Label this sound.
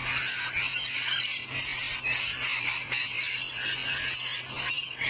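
lorikeet flock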